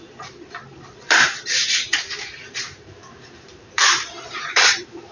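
Kitchen utensils knocking and clattering: a handful of sharp knocks, the loudest about a second in and again about three and a half seconds in.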